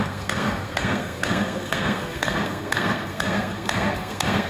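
Hammer blows on a timber frame at a steady pace of about two a second: about a dozen sharp strikes, the last two a little further apart.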